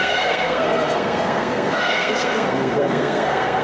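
Two high-pitched shouts over the steady chatter of spectators in a large sports hall: a longer one at the start and a shorter one about two seconds in, typical of a karate bout's kiai or of coaches yelling at the fighters.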